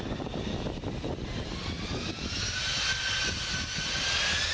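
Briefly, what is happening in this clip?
Airbus A320's jet engines spooling up for take-off.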